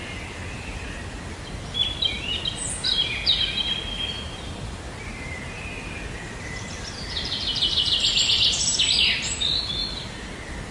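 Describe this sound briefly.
Songbirds singing.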